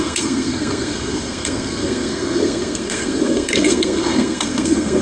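Chopsticks clicking and scraping against a pan while someone eats from it: a handful of light, scattered clicks over a steady low background rumble.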